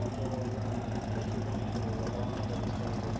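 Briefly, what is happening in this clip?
Twin-turbo Camaro drag car's engine idling with a steady, choppy beat as the car creeps forward.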